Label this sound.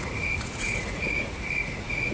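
cricket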